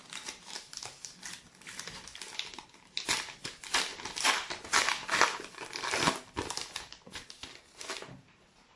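Wrapper of a Topps Match Attax trading-card pack crinkling and tearing as it is pulled open by hand, in irregular crackles that are busiest in the middle and die away near the end.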